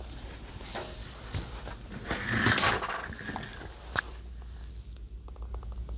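Handling noise from work on a TV's internals: rustling in the middle, one sharp click about three and a half seconds in, then a quick run of faint ticks near the end.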